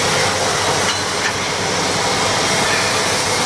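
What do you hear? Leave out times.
Double disc grinding machine running, with large connecting rods feeding along its conveyor: a steady, dense mechanical rush broken by occasional clicks.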